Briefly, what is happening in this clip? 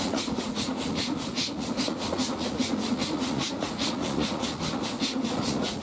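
Steam locomotive S&DJR 7F 2-8-0 no. 53808 working hard with a rapid, even exhaust beat, heard from a carriage window along the train. The chuffs ride over the steady rumble of the coaches running on the rails.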